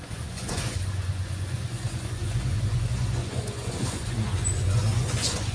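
City double-decker bus engine and drivetrain, a steady low drone heard from inside the bus as it drives in traffic. Two brief clicks are heard, one near the start and one near the end.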